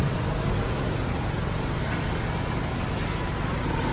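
Street traffic in a slow jam of motorbikes, tuk-tuks and cars: a steady low engine rumble.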